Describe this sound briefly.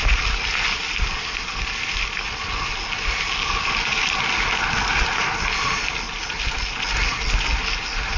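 A mountain bike ridden over a rocky dirt trail: tyres crunching over gravel, and the bike rattling with wind rumbling on the microphone. There are a few heavier knocks over bumps.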